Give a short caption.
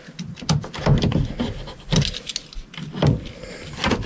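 Irregular clicks, scrapes and knocks of hands working a stuck cap on an air handler's white PVC condensate drain tee.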